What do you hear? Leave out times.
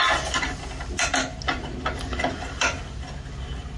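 Scattered small metal clicks and rattles of a hex key working a clamp bracket on an aluminium mounting rod, a few at a time with pauses between, over a faint steady low hum.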